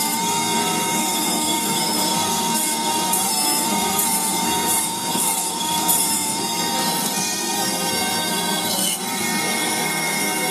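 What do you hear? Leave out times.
Electric nail file spinning a rounded-top milling bit, grinding gel off fingernails. A steady motor whine that wavers and dips in pitch as the bit is pressed against the nail.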